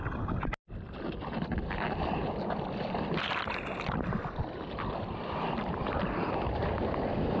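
Choppy sea water splashing and sloshing as a surfer paddles by hand, with wind buffeting the microphone. The sound cuts out for a moment about half a second in, and there are louder splashes around three and a half seconds in.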